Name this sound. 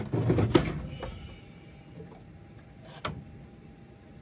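fishing gear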